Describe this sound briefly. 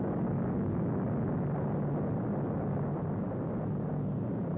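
Steady, continuous rumbling roar of the Operation Crossroads atomic bomb blast and its rising cloud, as laid on the newsreel soundtrack.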